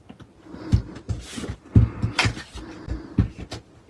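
Paper-crafting handling noises: cardstock and patterned paper being moved and pressed on the table, and a tape runner drawn along the patterned paper strip, giving a few short knocks and scrapes.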